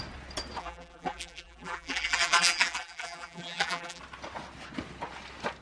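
Metal tent poles clinking and knocking as they are stood up and fitted into the rings of a canvas shelter's roof, with a denser stretch of clatter and canvas rustling about one and a half to two and a half seconds in.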